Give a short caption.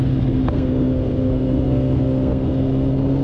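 Yamaha Raptor super quad's R1 1000cc inline-four engine running under way.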